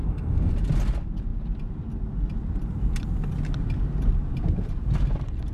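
Car interior noise while driving: a steady low rumble of engine and road, with a few light clicks and knocks.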